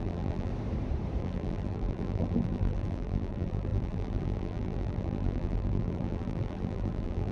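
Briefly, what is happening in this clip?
Mercedes-Benz Actros semi-truck cruising on the motorway, heard inside the cab: a steady low drone of engine and tyre-on-road noise, with a couple of short bumps.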